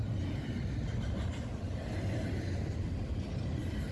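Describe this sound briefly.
Florida East Coast Railway double-stack intermodal freight train passing at close range: the well cars' steel wheels run over the rail joints with a steady, loud clickety-clack.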